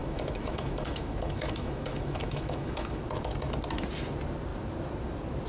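Typing on a computer keyboard: a quick, irregular run of key clicks that stops about two-thirds of the way through, leaving a steady low hum.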